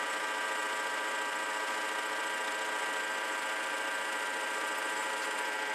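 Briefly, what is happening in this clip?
Grizzly G0755 mill/drill running a slitting saw through angle iron: a steady machining whine with several held tones over a hiss of cutting, unchanging throughout.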